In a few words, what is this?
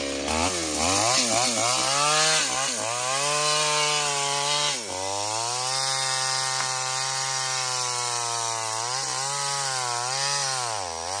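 chainsaw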